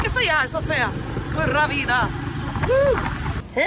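Voices talking over the low rumble of a small open vehicle in motion, with wind buffeting the microphone. The rumble cuts off abruptly near the end.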